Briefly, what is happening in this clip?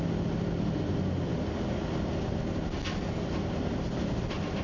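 Cummins ISC diesel engine of a Blue Bird CS transit bus heard from inside the cabin while driving, its drone stepping in pitch several times as the bus pulls along.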